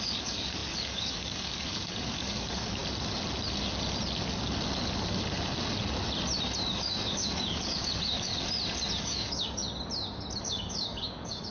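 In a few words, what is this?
birds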